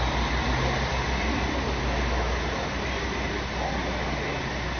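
Scania K400 coach's six-cylinder diesel engine running at low revs as the double-decker moves off slowly, a deep steady rumble.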